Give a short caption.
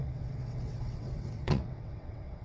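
Plastic wall-switch cover plate being fitted and its screws turned with a hand screwdriver: scattered sharp clicks and taps of plastic and metal.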